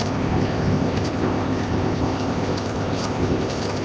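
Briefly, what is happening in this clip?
Steady rushing noise of wind and small waves at the water's edge.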